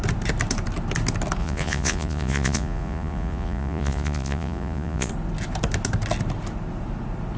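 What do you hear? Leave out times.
Typing on a computer keyboard: runs of quick keystrokes in bursts with short pauses between them, over a faint low steady hum.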